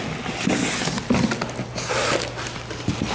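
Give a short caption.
Long cardboard box being opened and handled by hand: scattered light knocks, taps and scrapes of cardboard, with brief rustles.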